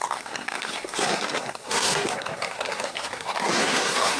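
Nylon fabric of an inflatable Rapid Raft rustling and swishing as it is swung through the air to scoop air into it, then crackling as the opening is gathered up to be rolled shut.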